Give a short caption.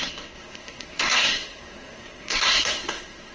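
Hand-tool work on the bolts of a Farmall H engine.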